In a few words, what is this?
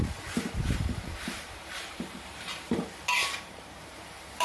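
spatula stirring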